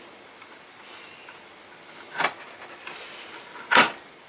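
Video card being pushed into its motherboard slot: a small click about two and a half seconds in, then one sharp, loud click just before the end as the card seats.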